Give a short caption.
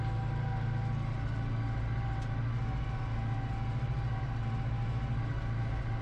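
New Holland TD85 tractor's turbo diesel engine working steadily under load while pulling a disc harrow, heard from inside the cab: a low engine drone with a steady whine from the turbo above it.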